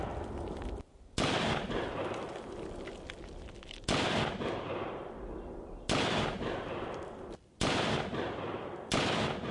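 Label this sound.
rifle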